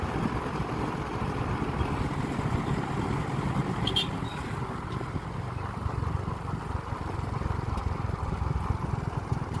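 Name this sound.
motorcycle engine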